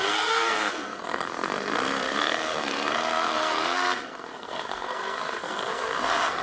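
Toyan FS-L200 two-cylinder four-stroke overhead-cam nitro model engine running in an RC car, its revs rising and falling repeatedly as the throttle is worked. There is a brief drop in revs and loudness a little under four and a half seconds in, then it picks up again.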